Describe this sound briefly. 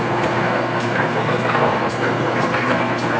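Old Camelback drill press running steadily with a Jarvis tapping head, driving a tap to thread bolt holes in a steam-chest plate. The motor hums evenly throughout.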